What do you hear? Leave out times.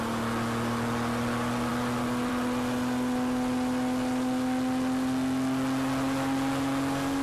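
Porsche 997.1 Turbo's twin-turbo flat-six engine heard from inside the cabin, running at full throttle with its pitch climbing steadily through the gears.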